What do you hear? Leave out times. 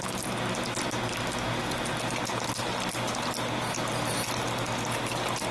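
A pug eating a banana from a hand: wet chewing, licking and lip-smacking, many short sharp smacks and clicks.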